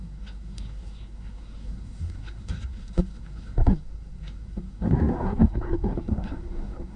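Plastic model-kit sprues handled in the hand: scattered light clicks and taps, then a longer scraping rustle of plastic at about five seconds in.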